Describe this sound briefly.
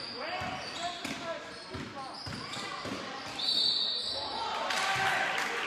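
Basketball game in a gym: a ball bouncing on the hardwood court among voices calling out.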